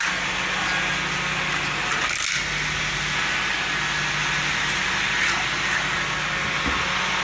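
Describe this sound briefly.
Small handheld battery fan running with a steady whirring hum.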